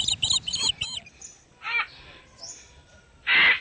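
Birds calling: a quick run of high chirps that fades out about a second in, a shorter call near the middle, then one loud, harsh call about three and a half seconds in.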